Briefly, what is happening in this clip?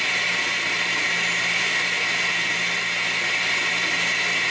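A few knocks and clatters.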